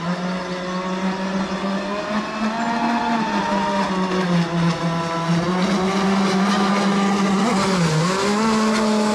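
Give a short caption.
Electric propeller motors of a small remote-controlled aircraft humming steadily, the pitch rising and falling with throttle.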